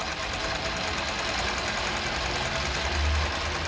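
Jack JK-20U63 industrial zigzag sewing machine running at speed, sewing a wide zigzag stitch: a steady, rapid, even clatter of needle strokes.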